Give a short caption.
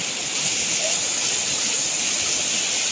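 Fast mountain river rushing over rocks and rapids: a steady, unbroken rush of white water.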